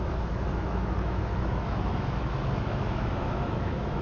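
Steady low rumble of street traffic, with no single event standing out.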